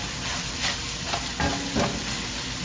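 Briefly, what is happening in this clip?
Wooden spatula stirring and scraping a bitter gourd and bacon stir-fry in a metal pan over a steady sizzle, with irregular knocks of the spatula against the pan.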